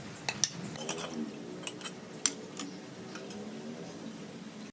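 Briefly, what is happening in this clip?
Kitchen clatter as boiled potatoes are lifted from a steel pressure cooker onto a ceramic plate: a run of sharp, irregular clinks and taps of metal and crockery.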